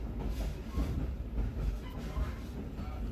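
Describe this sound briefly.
Caboose rolling along jointed track: a steady low rumble.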